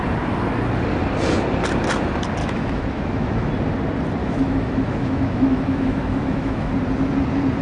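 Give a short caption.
Steady city road traffic, with cars and buses passing.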